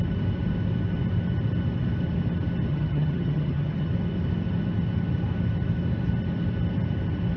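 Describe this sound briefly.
Jet airliner cabin noise in flight: the turbofan engines and airflow make a steady, even roar with a low hum and faint high whining tones, heard from inside the cabin.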